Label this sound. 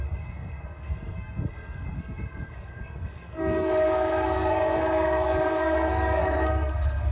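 train horn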